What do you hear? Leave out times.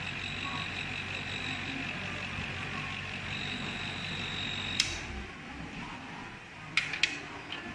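Benchtop laboratory vortex mixer running steadily, shaking a test tube held down on its cup to mix the contents.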